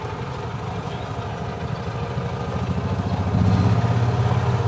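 Golf cart engine running with a rapid, even pulsing beat, growing louder a little past halfway as the cart pulls away.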